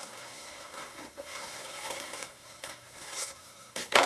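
Hands rubbing and pressing on fiber tape glued onto an RC wing, faint rustling with a short, louder scrape about four seconds in.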